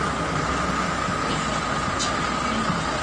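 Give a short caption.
Heavy Scania lowbed truck's diesel engine running steadily under a constant whine.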